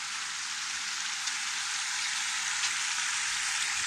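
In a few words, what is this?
stream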